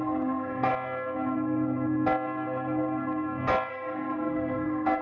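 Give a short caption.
A single swinging church bell tolling.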